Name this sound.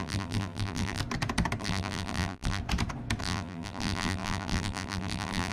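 keyboard typing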